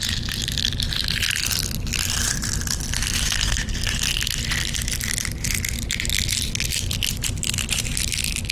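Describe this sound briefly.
Foil being crinkled and torn right at the microphone: a dense, steady crackle of many small crinkles and tears.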